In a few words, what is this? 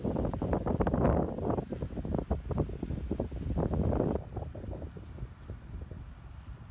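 voices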